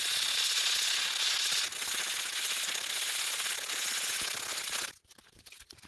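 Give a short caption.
Fine emery paper rubbed in small circles over a plexiglass (acrylic) watch crystal, a steady scratchy rasp as the deep scratches are sanded out.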